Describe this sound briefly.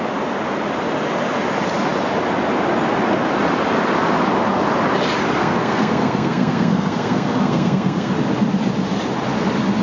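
Electric multiple-unit trains running on the tracks, a steady rumble and rush of wheels on rail.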